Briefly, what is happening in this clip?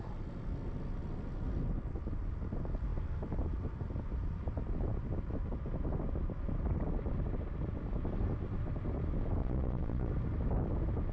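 Wind rumbling steadily on the microphone of a camera riding on a moving e-bike.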